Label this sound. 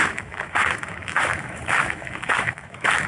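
footsteps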